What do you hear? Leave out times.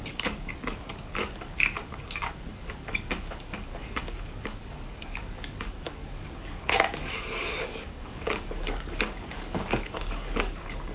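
Close-up crunchy biting and chewing of a coated sweet.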